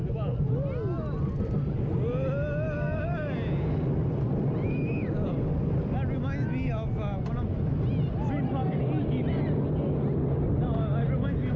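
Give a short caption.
Small powered family roller coaster train running along its track with a steady low rumble. Riders' voices call out over it.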